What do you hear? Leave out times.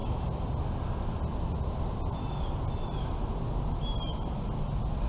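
A bird chirping several times in short, high notes, in small groups of two or three, over a steady low rumble of outdoor noise.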